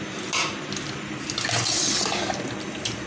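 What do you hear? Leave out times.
Steel spoon stirring raw chicken pieces through a thick yogurt marinade in a stainless steel bowl, with irregular clinks and scrapes of the spoon against the bowl.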